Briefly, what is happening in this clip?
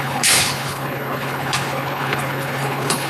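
Metal clicks and knocks from a hand tool with a T40 Torx bit being seated and turned on the very tight drain plug of a GM 5L40E transmission pan.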